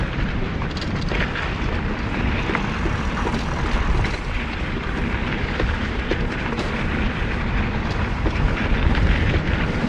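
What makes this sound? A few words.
wind noise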